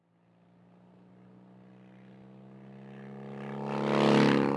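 Cafe racer motorcycle engine running at a steady pitch, growing louder as the bike approaches and peaking near the end.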